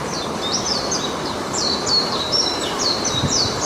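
A bird giving a quick run of high, downward-sliding notes, about a dozen in a row, over a faint steady outdoor hiss.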